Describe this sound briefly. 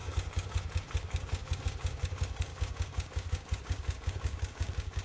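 1973 BMW R75/5's air-cooled boxer twin idling with an even, steady beat.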